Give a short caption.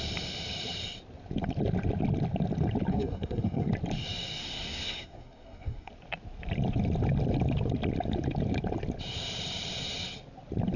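Scuba diver breathing through a regulator underwater.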